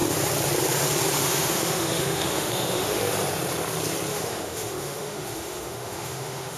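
Several small motorbike and scooter engines running as they ride through shallow floodwater, with splashing water and a steady rushing noise, growing gradually quieter over the second half.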